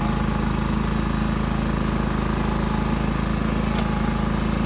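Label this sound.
tractor engine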